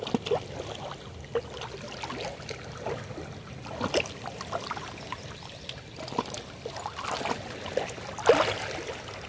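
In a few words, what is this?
waves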